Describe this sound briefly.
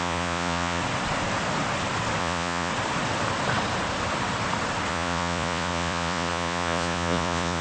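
Silver River water rushing steadily over the falls at the old railroad bridge abutments, an even hiss-like rush with no breaks.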